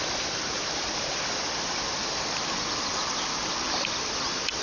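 Shallow river water flowing steadily over stones, with two short sharp clicks about four seconds in, the second louder.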